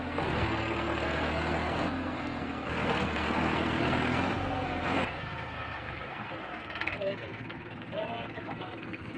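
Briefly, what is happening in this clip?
Massey Ferguson 7235 tractor's diesel engine running steadily under load, its rear tyres dug into mud with a loaded straw trolley behind.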